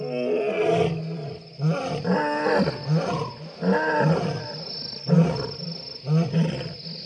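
Lion roaring: a long opening call, then a series of shorter roars and grunts about once a second. A steady high-pitched whine runs behind them.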